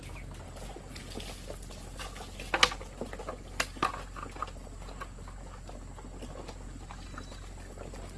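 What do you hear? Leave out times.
A flock of ducks feeding from a bamboo trough: a busy patter of bills pecking and dabbling at the feed.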